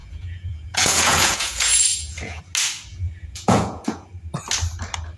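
Spring airsoft pistol (BM P377) firing a 6 mm BB: a sharp crack about half a second in, followed by a clatter of the glass bottle target being hit and knocked over. Then a few short clicks and knocks as the pistol's slide is worked and handled.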